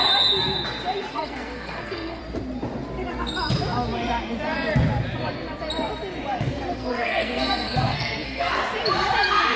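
A referee's whistle sounds briefly to start the serve, then the volleyball is struck a few times in a rally, with the sharp hits ringing in the gym over continuous crowd and player voices.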